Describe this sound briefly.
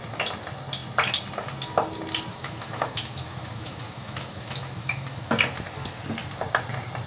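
Dough balls frying in hot oil in a pan, a steady sizzle with scattered crackles and pops.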